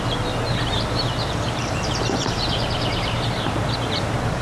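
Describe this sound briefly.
Several small birds chirping and trilling faintly.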